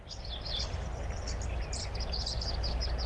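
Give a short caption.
Outdoor ambience fading in: birds chirping in quick high series.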